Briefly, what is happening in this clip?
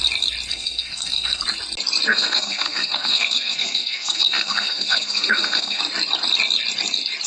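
Steady rushing hiss of running tap water used as a white-noise source for spirit-box listening.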